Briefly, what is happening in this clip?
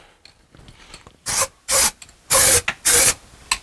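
Aerosol can of white crack-test developer shaken.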